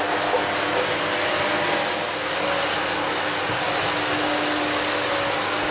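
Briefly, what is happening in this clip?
Shark DuoClean upright vacuum cleaner running on a hard tiled floor, picking up spilled dry debris, a loud steady motor noise with a humming whine.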